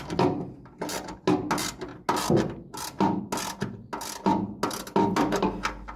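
Ratchet wrench clicking in repeated short strokes, about two a second, as bolts are tightened on a combine harvester.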